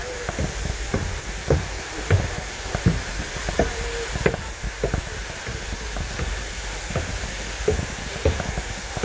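A hiker's footsteps on a trail: a short, uneven thud about every half second to a second, over a steady low rumble.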